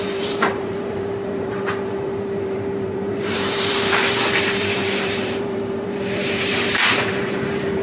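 Charcoal scraping across a large sheet of paper as a wide arc is drawn: a dry hiss that swells about three and a half seconds in and lasts about two seconds. One sharp knock comes about six and a half seconds in, over a steady low hum.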